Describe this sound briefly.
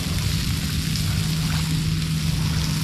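Barracuda fillet and onion slices sizzling on a portable griddle, a steady crackling hiss over a constant low hum, with a few faint taps.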